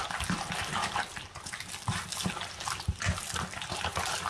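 A white plastic spoon stirring a wet mashed sweet potato mixture of melted butter, sugar, eggs and vanilla in a stainless steel bowl: faint, irregular wet stirring and scraping strokes, several a second.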